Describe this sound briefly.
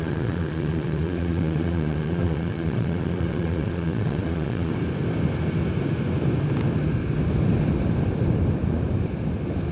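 Speedboat engine running under way, with water rushing in the wake and wind buffeting the microphone; the rush grows steadily louder as the boat gains speed.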